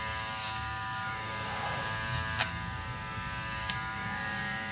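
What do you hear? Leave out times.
Small cordless pet finishing trimmer running steadily with an even buzz as it clips the hair on a poodle's paw.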